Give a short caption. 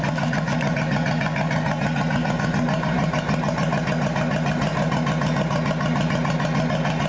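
Suzuki Intruder LC 1500's V-twin engine idling steadily through a custom-made dual exhaust, with a deep note.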